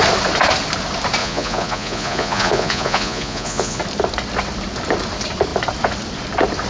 Soundscapes > Nature
031 BAMBOO ROCKIN'BAMBOO LEAVES
bamboo, leaves